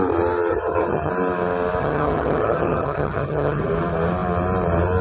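RC aerobatic plane's motor and propeller running hard while the plane hovers and manoeuvres. Its pitch swings up and down again and again.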